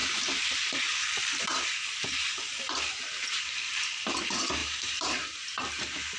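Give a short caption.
Mutton pieces sizzling in a large metal kadai while a metal ladle stirs them, scraping and clinking against the pan over a steady frying hiss.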